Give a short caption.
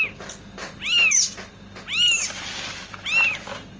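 Kittens mewing.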